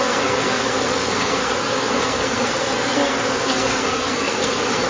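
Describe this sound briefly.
A honeybee swarm buzzing steadily, many bees in the air and on the box as the swarm moves into a swarm trap.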